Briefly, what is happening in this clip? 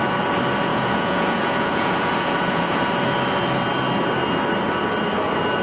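YGKJ560 vertical sawdust pellet mill running under load as it presses sawdust into pellets: a loud, steady machine din with constant whining tones over it.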